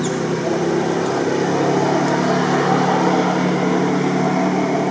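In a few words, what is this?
engine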